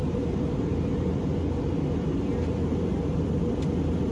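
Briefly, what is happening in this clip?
Airbus A320neo cabin noise in flight: the engines and the airflow over the fuselage make a steady, even drone, heaviest in the low range, without change.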